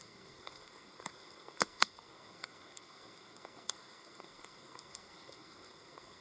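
Sharp cracks and crunches of a wooden stick being chewed by a chocolate Labrador: two loud snaps close together about one and a half seconds in, and scattered lighter clicks around them.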